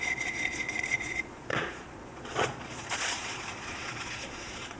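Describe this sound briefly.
Hand cleaning of a small circuit board at a workbench.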